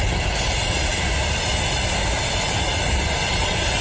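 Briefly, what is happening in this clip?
Flatcars, gondolas and boxcars of a long freight train rolling past.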